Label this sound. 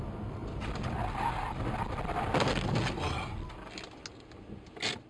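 car crash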